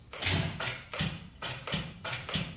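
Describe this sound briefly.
Scattered clicks as a spark plug and its cap are handled.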